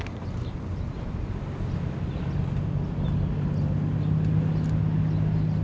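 An engine's steady low hum, growing louder from about two seconds in.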